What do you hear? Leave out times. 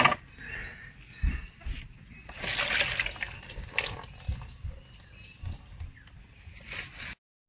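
Leftover coolant sloshing and pouring out of an old car radiator as it is lifted and tipped, in three bursts.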